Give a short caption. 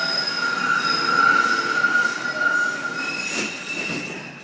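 Steel wheels of a new TTC Flexity Outlook streetcar squealing as it runs through the underground tunnel, heard from inside the car. Several steady high-pitched squeal tones sit over the rumble of the running gear.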